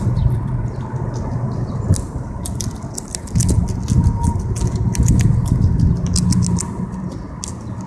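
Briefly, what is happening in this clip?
Grey squirrel gnawing and chewing food held in its paws, close up: irregular crisp clicks and crunches.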